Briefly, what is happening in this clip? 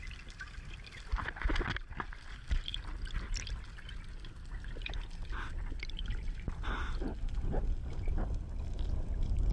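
Underwater recording of a freediver swimming with long fins: bubbles trickling and gurgling and water rushing past the camera.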